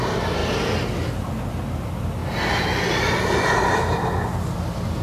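A woman breathing audibly and slowly, breaths paced with a yoga cat-cow movement: one breath in the first second, a longer one from about two and a half seconds in, and another starting at the end.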